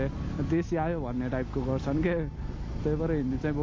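A man talking continuously over the steady low rumble of a motorcycle being ridden.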